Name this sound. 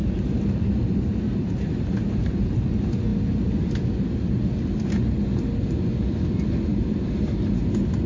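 airplane cabin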